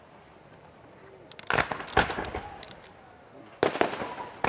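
Fireworks bursting overhead. After a quiet start, two loud bangs come about two seconds in, with smaller pops and crackles between them, and two more loud bangs come near the end.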